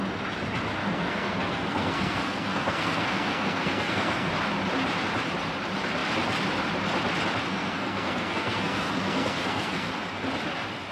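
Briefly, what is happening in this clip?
Loaded car-carrier wagons of a car-shuttle train rolling past at speed, wheels clattering rhythmically over the rail joints, with a few brief wheel squeals.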